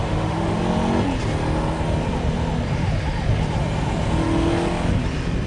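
A car engine revving, its pitch sweeping up and down several times over a steady low drone.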